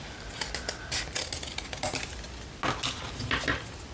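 Scissors snipping through thin cereal-box cardboard: scattered short, sharp snips and clicks, several coming close together in the second half, with light rustling of the cut piece.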